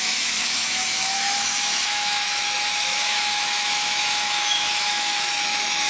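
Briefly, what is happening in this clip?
Angle grinder with an abrasive disc working the face of an old steel cleaver blade.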